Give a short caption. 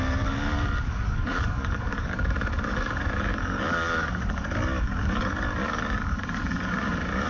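Kawasaki KDX 220 two-stroke dirt bike engine ridden hard over a rough trail, its pitch rising and falling over and over as the throttle is worked.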